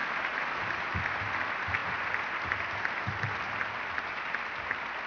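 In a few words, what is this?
applause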